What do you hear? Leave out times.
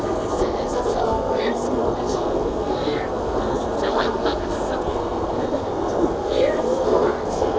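London Underground train running, a loud steady rumbling noise heard from inside the carriage, with voices talking over it.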